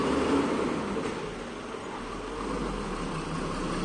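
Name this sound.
truck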